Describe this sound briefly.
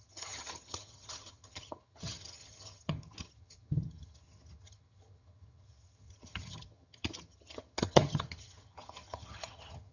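Paper and plastic wrapping being handled: crinkling and rustling as printed posters, sleeves and wrapped prints are picked up and shifted.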